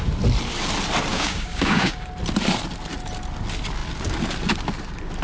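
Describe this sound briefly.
Wind buffeting the microphone on a small boat, with scattered knocks and rustling as fish and a bag of ice are handled in the boat's cooler.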